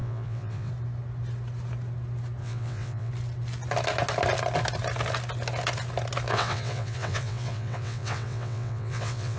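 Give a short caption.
Hands breaking and crumbling dry, chalky clumps: crackling and dry crunching with scattered sharp snaps, over a steady low hum.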